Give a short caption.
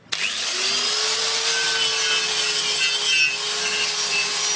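Angle grinder with an abrasive cleaning disc grinding rust off a VW Polo 86c strut's steel steering knuckle: a steady motor whine with a scraping rasp.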